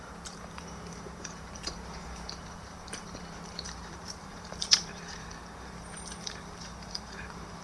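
Close chewing of raw salad vegetables such as carrot: quiet, crisp crunches and mouth clicks, with one sharper crunch about five seconds in.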